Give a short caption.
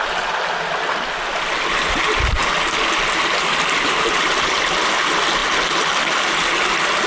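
Small shallow mountain creek running and trickling over rocks, a steady babble.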